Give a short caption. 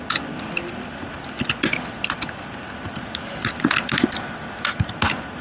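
Typing on a computer keyboard: irregular single keystrokes and short quick runs of clicks, with pauses between them.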